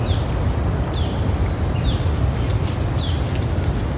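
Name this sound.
animal call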